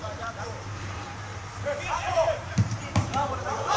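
Football players shouting on the pitch. Two dull thuds of the ball being struck come close together around the three-second mark, during a goalmouth scramble.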